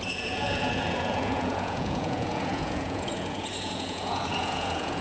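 Steady din of a busy indoor badminton hall during play, with several drawn-out high squeaks over a low hum.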